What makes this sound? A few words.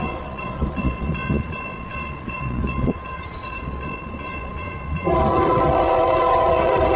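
train horn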